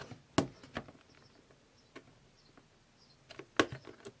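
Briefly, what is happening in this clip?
Irregular sharp clicks and taps of hard plastic as a clear lid is handled and pressed onto a small square plastic spider enclosure.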